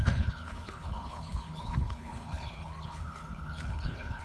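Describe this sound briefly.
Distant siren wailing: one tone slides slowly down.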